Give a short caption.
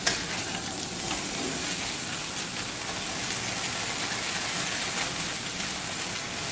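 Water morning glory stir-frying in a hot wok.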